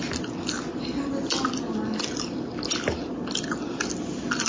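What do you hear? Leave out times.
Close-miked chewing and biting of crunchy hard-shell tacos: irregular crisp crunches of the fried shell and wet mouth sounds, over a steady low hum.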